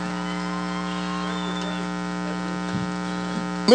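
Low, steady electrical mains hum from the stage's amplifiers and PA speakers while the band is silent. A man's loud voice cuts in at the very end.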